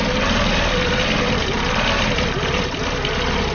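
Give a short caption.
Quilting machine running steadily, its needle and hopping foot stitching through the quilt layers in free-motion quilting.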